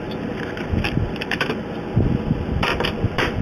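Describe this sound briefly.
Rigid plastic blister packaging crackling and being pulled apart by hand to free a padlock. Irregular crinkles and several sharp snaps and clicks run through it.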